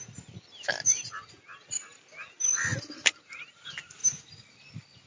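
Small birds chirping and calling in short high notes throughout, with a single sharp click a little past three seconds in.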